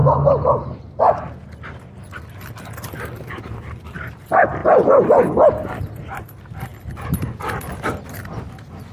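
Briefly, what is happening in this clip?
Dog barking in short runs.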